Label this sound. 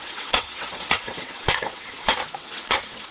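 hammer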